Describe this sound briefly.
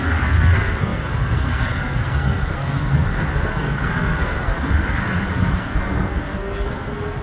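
Steady rumble of cars passing close by on a road, mixed with the distant engines of a twin-engine business jet rolling along the runway after landing.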